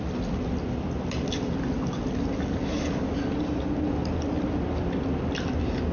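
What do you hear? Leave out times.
Close-up eating sounds of rice vermicelli noodles and sliced beef: soft chewing and mouth noises with scattered sharp clicks of chopsticks against a ceramic bowl, over a steady low hum.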